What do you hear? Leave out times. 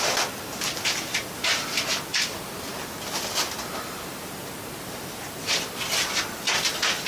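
Dry woven glass-fibre cloth rustling and swishing as it is spread over a Styrodur foam panel and smoothed flat by hand.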